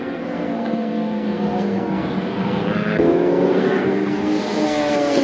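Inline-four superbike engines running on the circuit, a steady drone of several tones. About three seconds in it jumps louder and higher, then the pitch eases down near the end as the bike slows.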